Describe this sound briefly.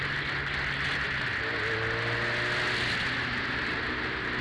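Motorcycle engine heard from the bike. Its revs climb and fall back several times as the throttle is opened and rolled off through bends, over a steady rush of wind and road noise.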